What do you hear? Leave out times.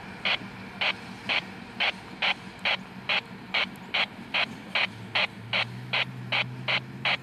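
EMD GP38-2 diesel locomotive's 16-cylinder two-stroke engine running with a steady drone as it moves, its wheels clicking over rail joints, the clicks coming faster and faster as it picks up speed.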